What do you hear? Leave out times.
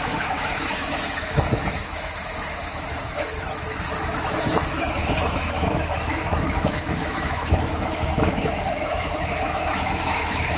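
Mini combine thresher running steadily, a loud continuous mechanical din of the machine at work.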